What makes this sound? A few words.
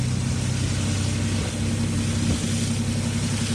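hail, vehicle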